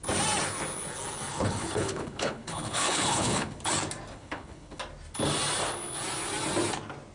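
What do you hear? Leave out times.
Cordless drill-driver backing four Phillips screws out of a dryer's sheet-metal cabinet.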